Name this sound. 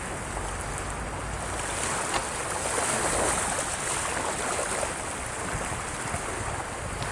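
ocean waves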